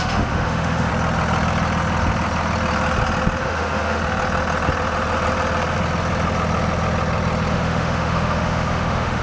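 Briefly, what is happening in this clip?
A 5.9-litre inline-six diesel pickup engine idling steadily.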